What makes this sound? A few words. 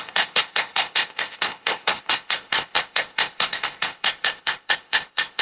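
sheet metal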